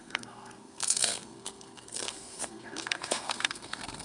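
Biting into and chewing a crisp hard-shell taco: a loud crunch about a second in, then a run of smaller crunches.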